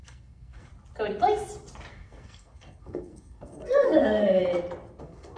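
A woman's voice giving a dog short spoken commands and praise, a few brief words with pauses between, the longest near the end, with faint light clicks in the gaps.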